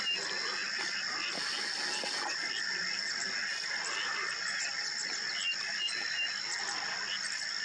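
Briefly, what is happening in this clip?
Grassland ambience: a steady high-pitched chorus of calling wild animals.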